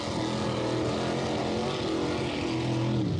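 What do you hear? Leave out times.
Big-tire mud-bog truck engines running loud and revving, the pitch rising and falling again and again as the trucks are driven through deep mud.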